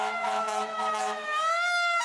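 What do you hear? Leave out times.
Fire engine's mechanical Federal Signal Q siren wound up repeatedly, each time rising sharply and sagging slowly.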